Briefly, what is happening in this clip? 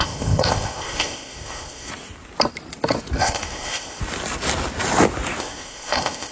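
Hatchet chopping at the base of a thin sapling.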